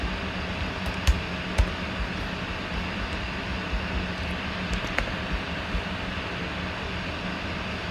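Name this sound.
computer keyboard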